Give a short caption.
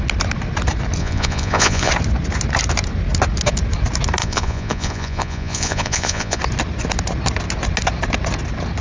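A clear plastic blister pack being handled and opened: scattered sharp clicks and taps of the stiff plastic.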